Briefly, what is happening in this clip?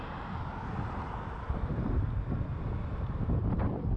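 Wind buffeting the microphone of a camera on a moving fat bike, over a low rumble of fat tyres rolling on asphalt.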